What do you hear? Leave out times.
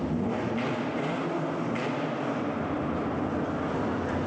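Isuzu D-MAX Arctic Trucks AT35 pickup's diesel engine running steadily as the truck creeps slowly at low revs.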